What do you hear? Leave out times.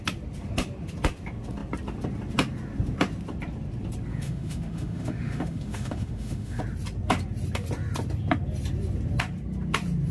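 Heavy cleaver chopping through tuna head and bone on a wooden log chopping block: repeated sharp chops at an uneven pace.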